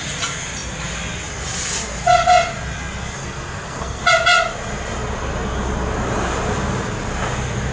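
A vehicle horn sounds in two short double beeps, about two seconds apart, over a steady low engine rumble.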